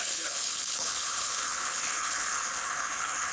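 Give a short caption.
Hot cooking oil sizzling in a frying pan, a steady hiss.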